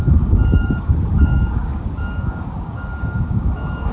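Vehicle reversing alarm beeping, a single high tone repeated evenly about five times, over a low rumble.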